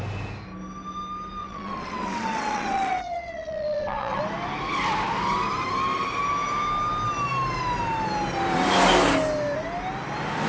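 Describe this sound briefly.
Police car siren wailing in a slow rise and fall, over the noise of cars racing through the streets.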